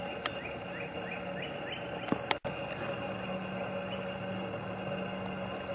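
Outdoor background: a steady hiss and low hum, with a quick run of about six short rising chirps early on and a few sharp clicks. The sound drops out for an instant twice, about a second apart from the clicks.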